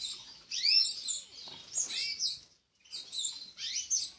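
Canary chirping in quick groups of high, sweeping notes, with a short pause about three seconds in.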